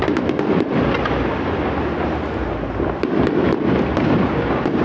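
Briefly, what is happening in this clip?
Aerial fireworks display: a dense, continuous run of shell bursts, booms and crackling.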